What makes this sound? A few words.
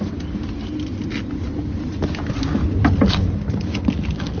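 leather saddle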